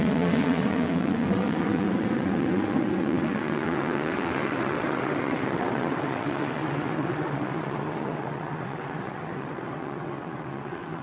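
Airliner climbing away after takeoff, its engine noise fading steadily as it recedes.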